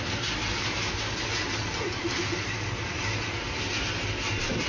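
Hay bale elevator running: a steady low motor hum with the chain conveyor and metal frame rattling and clicking.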